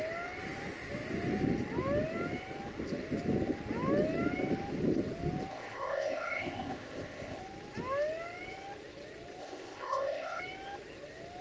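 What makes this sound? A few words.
diesel locomotive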